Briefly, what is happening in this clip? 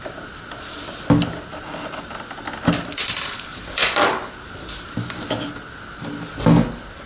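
An RC boat hull, a screwdriver and small screws being handled on a wooden tabletop: scattered clicks, taps and knocks.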